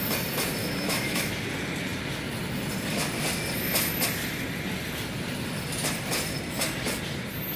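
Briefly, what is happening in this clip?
Freight train passing at close range.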